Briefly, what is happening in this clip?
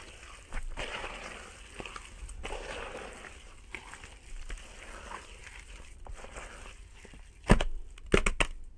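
Hands squeezing and kneading wet, gritty soil, with a crunching and crackling of grit.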